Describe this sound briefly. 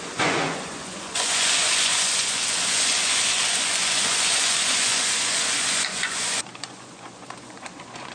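Lotus root slices bubbling in a boiling pot.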